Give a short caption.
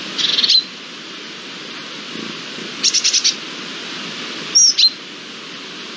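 Birds chirping.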